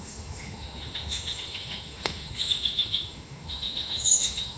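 Insects trilling in repeated trains of fast pulses, with a faint low rumble underneath. There is one sharp click about two seconds in and a brief higher chirp near the end.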